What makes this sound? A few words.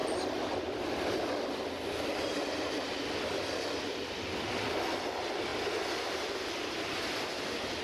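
train horn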